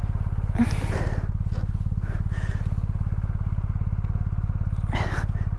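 BMW R 1250 GS boxer-twin engine idling steadily with an even low pulse while the rider heaves the dropped bike upright, with two heavy breaths of effort about half a second in and again about four and a half seconds in.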